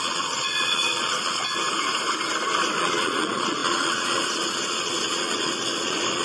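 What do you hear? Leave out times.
Steam locomotives running past at speed, a steady rushing hiss with no clear beat, heard as video playback through computer speakers.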